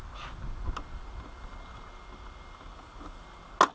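Plastic trim molding being pried off beside a car's quarter glass. A faint click comes about a second in, and near the end a loud, sharp snap as a retaining clip pops loose. Low wind rumble on the microphone runs throughout.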